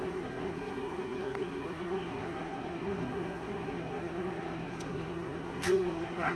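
2010 Mazak Quick Turn Nexus 200 CNC lathe running: a steady machine hum with several fixed tones, then a sharp click about five and a half seconds in and a short burst of mechanical clatter near the end.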